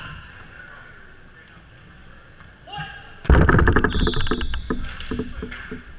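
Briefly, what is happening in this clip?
Volleyball rally in a reverberant gymnasium.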